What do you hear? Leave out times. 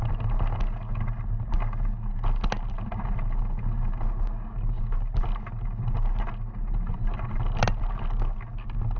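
Mountain bike riding fast down a dirt trail, heard through a camera on the handlebars: a steady low rumble of wind and tyre vibration, broken by frequent sharp clacks and rattles as the bike hits bumps.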